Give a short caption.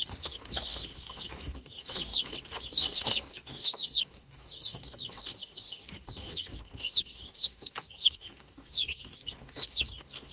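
A brood of young Rhode Island Red chicks peeping without pause: many short, high-pitched peeps that slide downward, overlapping one another, with scattered light taps among them.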